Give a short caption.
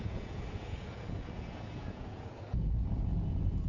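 Airliner noise.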